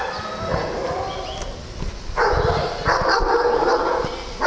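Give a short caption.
Dogs whining and yipping: long drawn-out pitched cries in two stretches with a pause in between, and a few short sharp yips.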